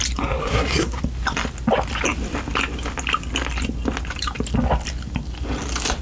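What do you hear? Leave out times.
Fast-forwarded close-up eating sounds of spicy cold buckwheat noodles and grilled oxtail.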